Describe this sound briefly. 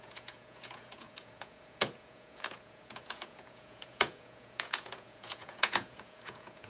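Plastic keycaps being pulled off a CM Storm Quickfire TK's Cherry MX switches: irregular sharp clicks and clacks, sometimes in quick clusters, with a faint steady hum underneath.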